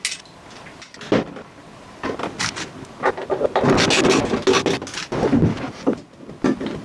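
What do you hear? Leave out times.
Hands working on a car's dashboard wiring and plastic trim.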